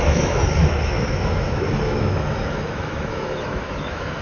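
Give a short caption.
Lockheed C-130J Super Hercules turboprop engines running on the ground, a steady high whine over a rushing noise.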